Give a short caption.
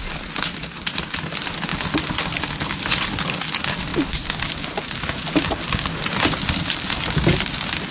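Open fire of dry palm fronds crackling, with many irregular sharp snaps and pops.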